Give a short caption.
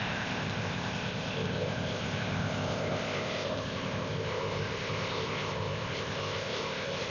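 Pulling truck's diesel engine at full load, hauling a weight-transfer sled down the track.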